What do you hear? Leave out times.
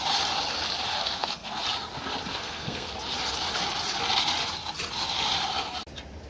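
Straightedge being scraped across wet concrete to screed the slab: a wet, rasping swish in about four long strokes with short pauses between them.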